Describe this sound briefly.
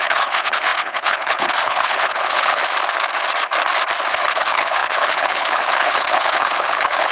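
Wind buffeting the microphone during a motorcycle ride: a thin, steady hiss with dense crackling.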